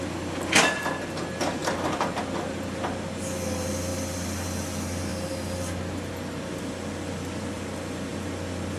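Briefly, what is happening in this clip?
Railway track maintenance vehicle working at night: its engine gives a steady low drone throughout.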